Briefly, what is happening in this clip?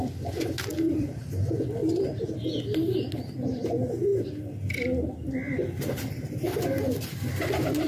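A flock of domestic pigeons cooing, many low warbling calls overlapping without a break, with an occasional short sharp noise among them.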